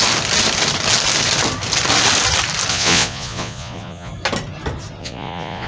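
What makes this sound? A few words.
plastic bag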